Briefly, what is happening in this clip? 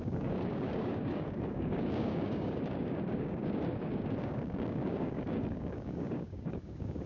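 Strong wind buffeting the camera's microphone: loud wind noise that swells and dips in gusts.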